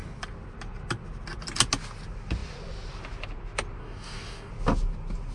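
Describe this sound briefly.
Inside the cabin of a Jeep Grand Cherokee L.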